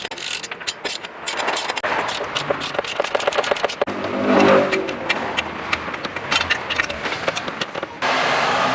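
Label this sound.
hand tools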